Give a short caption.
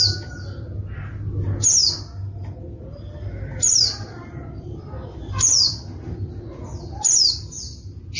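Female white-eye (pleci) calling.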